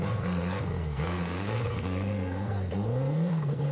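Off-road buggy engine revving, its pitch rising and falling over and over as the buggy works over rough dirt, with a longer climb in revs near the end before they drop.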